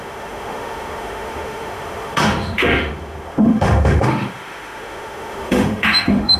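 Pool balls being struck and colliding on a pool table: two sharp clicks about two and a half seconds in, a run of heavier knocks around the four-second mark, and another quick series of clicks near the end.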